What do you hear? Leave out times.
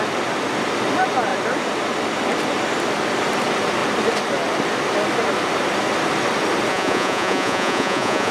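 Loud, steady rushing noise of refinery plant machinery, unchanging throughout, with faint voices under it.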